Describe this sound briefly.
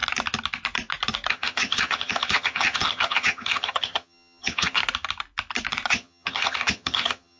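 Fast typing on a mechanical keyboard at about 100 words per minute: a few light clicks.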